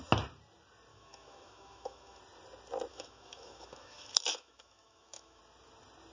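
A sharp knock shortly after the start as the leather boot is handled, then scattered small crunching and crackling as fingers pick and tear at the crumbly cork filler under the boot's removed sole.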